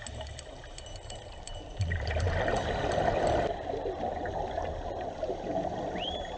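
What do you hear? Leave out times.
Scuba regulator breathing underwater.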